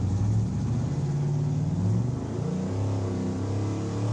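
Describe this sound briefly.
Twin-turbo 427 ci LT5 V8 on an engine dyno, idling steadily.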